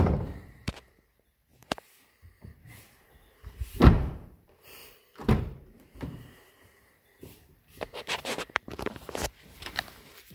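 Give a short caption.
Rear seatbacks and doors of a 2012 Kia Soul being folded, latched and shut.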